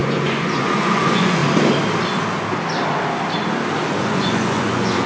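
Short, high chirps from a small bird repeating every second or so, over a steady low rumble of traffic.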